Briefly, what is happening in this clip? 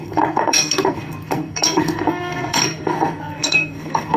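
A metal spoon and chopsticks clinking against a glass bowl while sauce-coated fried chicken wings are tossed in it.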